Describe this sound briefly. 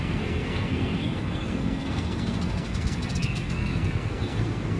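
Outdoor street ambience: a steady low rumble of road traffic, with faint voices in the background.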